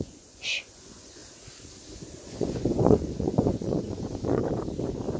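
Wind buffeting the phone's microphone: an irregular low rumble that starts about two and a half seconds in, after a quieter stretch broken by one brief high chirp about half a second in.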